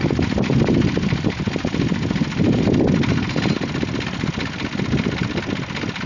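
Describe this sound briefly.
Ford 4000 tractor engine running on a cold start in about −10 °C frost. It swells and eases in loudness.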